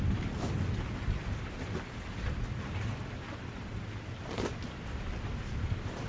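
Rain falling with a steady low rumble of thunder, and two brief sharper sounds about one second and four and a half seconds in.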